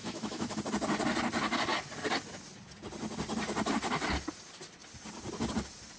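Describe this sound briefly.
Chef's knife sawing slices off a slab of skinless bacon on a plastic cutting board, in about four drawn-out scraping strokes.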